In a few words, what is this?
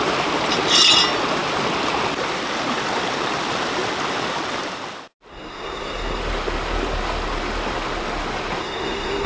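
stream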